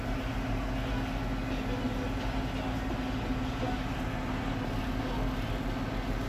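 Massey Ferguson 8250 tractor engine running steadily at road speed, heard from inside the cab with tyre and road noise. It cuts off abruptly near the end.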